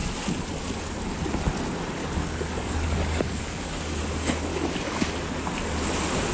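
Small sea waves washing over rocks and sand, with wind rumbling on the microphone.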